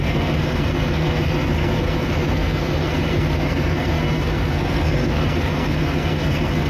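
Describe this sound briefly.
M4-class diesel locomotive engine running steadily with an even low hum.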